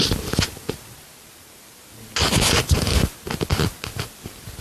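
Rustling and clicking handling noise on a phone's microphone as it is moved: scattered clicks, a short scraping rustle in the middle, then more clicks.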